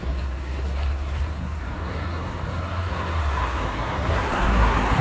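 A passing vehicle approaching, its road noise growing steadily louder over the last few seconds.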